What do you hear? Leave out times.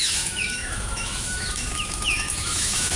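Rose-ringed parakeets at a feeder: many short scattered chirps and calls, with flapping wings as birds come and go.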